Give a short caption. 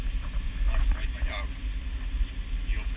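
Tractor engine running steadily under load, heard from inside the cab while it pulls a ripper through the field.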